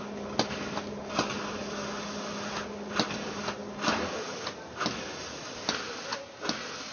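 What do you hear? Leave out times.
Small vertical steam pump on a narrow-gauge steam locomotive working, with a rhythmic knocking stroke and steam hiss. The strokes start slow and quicken.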